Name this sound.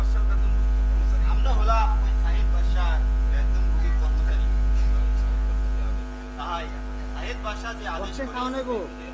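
mains hum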